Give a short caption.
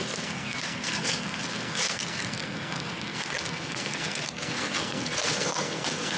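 Dry leaf litter crackling and rustling in irregular sharp clicks as macaques move over it, with a couple of short high squeaks.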